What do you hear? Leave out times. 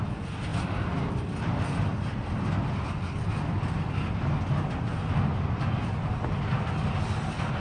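CSX intermodal freight train's container well cars rolling past: a steady low rumble of steel wheels on the rails, with scattered clicks and knocks throughout.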